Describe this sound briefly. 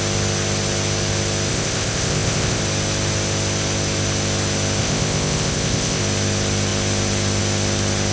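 Steady low electrical mains hum with many overtones, under a constant hiss and a faint high whine, unchanging throughout; the soundtrack carries no other sound.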